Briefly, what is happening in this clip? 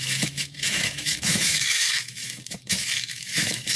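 White slime being squeezed and kneaded by hand with plastic pearls and small beads worked into it: a continuous, irregular crunching and crackling as the beads click and pop inside the slime, typical of a crunchy bead slime.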